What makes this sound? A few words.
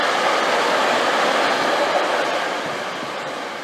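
freight train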